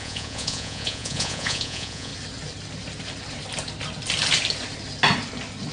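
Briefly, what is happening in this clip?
Dishes being washed by hand in a kitchen sink: water running and splashing as things are rinsed.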